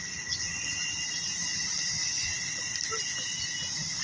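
Steady chorus of insects such as crickets, with a couple of faint clicks about two and three seconds in.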